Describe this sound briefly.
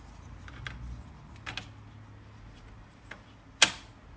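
Scattered sharp clicks and light knocks of small parts and tools on an open laptop's plastic and metal chassis as the heatsink and fan assembly is fitted.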